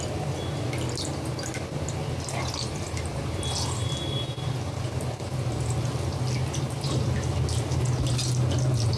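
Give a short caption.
Water dripping and lightly splashing into a bowl as soft cheese curd is lifted out of cold water and squeezed by hand, with many small irregular drips and plinks. A steady low hum runs underneath.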